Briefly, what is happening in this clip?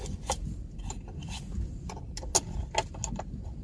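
Thin plastic bag handled and crinkled by hand.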